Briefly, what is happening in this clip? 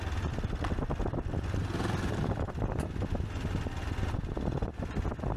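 AJP PR7 motorcycle riding over a rocky dirt track: engine running under heavy wind noise, with many short knocks and rattles from the bike over the stones.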